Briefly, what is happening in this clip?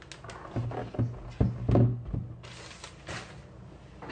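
Handling noises from unpacking a 16-inch MacBook Pro: a thin protective sheet rustling as it is pulled off, with irregular taps and knocks as the aluminium laptop is lifted, turned and set down on the desk.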